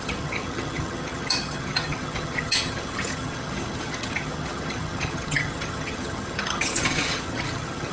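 A person eating olives close to the microphone: quiet chewing and mouth sounds, with a few sharp clicks of a fork against a ceramic plate, the loudest about two and a half seconds in and a small cluster near the end.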